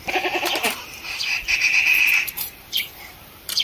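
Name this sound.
goat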